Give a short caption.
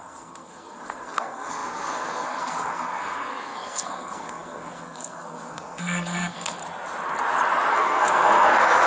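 Road traffic passing.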